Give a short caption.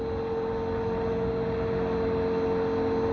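Blade 450 X electric RC helicopter in flight, its motor and rotor giving a steady whine that holds one pitch for most of the time.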